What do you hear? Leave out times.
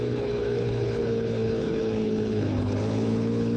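ATV engine running as the quad drives along a dirt track.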